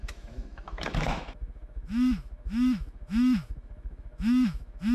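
A mobile phone vibrating for an incoming call: short buzzes, each swelling and dying away, three in a row, a brief pause, then two more. About a second in, before the buzzing, there is a loud short burst of noise.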